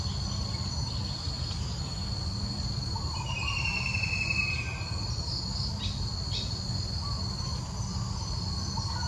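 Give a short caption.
Steady high-pitched drone of insects in the forest.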